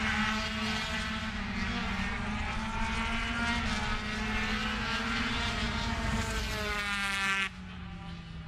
British Motorcycle Grand Prix 2003 ... free practice ... one point stereo mic to minidisk ... quite some buffeting ... time approx ...
Derby, United Kingdom, 11 July 2003